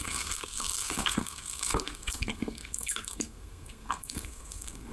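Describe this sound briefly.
Close-miked eating sounds of soft cream cake: chewing and wet mouth sounds, with many short clicks from a plastic spoon against a clear plastic cake box.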